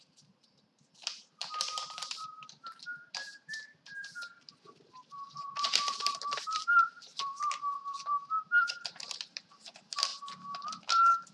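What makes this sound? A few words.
whistling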